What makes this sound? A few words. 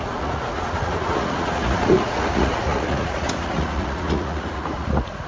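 diesel locomotive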